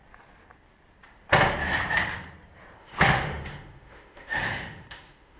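Three short, loud bursts of airsoft gun fire, about a second and a half apart, each ringing briefly off hard tiled walls.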